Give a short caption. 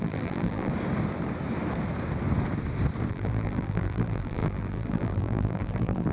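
Wind buffeting the microphone aboard a sailing schooner, over a steady wash of sea water.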